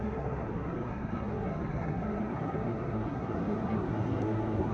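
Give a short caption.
Class 43 HST power car's diesel engine running steadily at a standstill.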